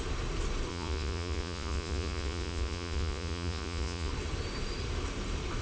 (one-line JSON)
{"title": "Argyll and Bute, UK - Lochan soundscape ...", "date": "2009-04-29 05:30:00", "description": "Dervaig ... lochan soundscape ... bird calls ... mallard ... greylag ... grey heron ... curlew ... redshank ... oystercatcher ... common sandpiper ... also curlew and redshank in cop ... wet and windy ... parabolic to Sony minidisk ...", "latitude": "56.58", "longitude": "-6.19", "altitude": "3", "timezone": "Europe/London"}